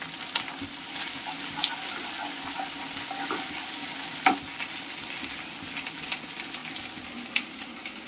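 Chopped onions and ginger-garlic paste sizzling in oil and butter in a nonstick kadai, stirred with a wooden spatula that scrapes and clicks against the pan, with a sharper tap about four and a half seconds in.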